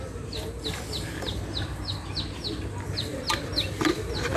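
Birds chirping in a quick, steady series of short falling chirps, several a second, with two sharp clicks near the end.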